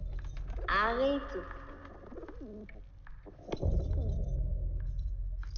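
Film soundtrack with a low, steady drone, a brief rising call about a second in, and scattered faint clicks and rustles.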